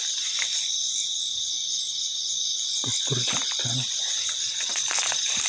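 Steady, high-pitched chorus of night insects trilling continuously, with a few brief low murmurs and faint clicks partway through.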